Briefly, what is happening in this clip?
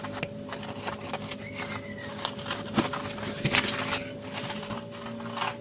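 Paper scissors snipping through a sheet of paper, a faint, irregular run of short snips with the paper rustling as it is turned.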